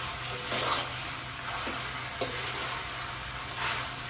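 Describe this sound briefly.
Metal ladle scraping and knocking against a metal kadhai as boiled penne is stirred and tossed through a sizzling tomato masala.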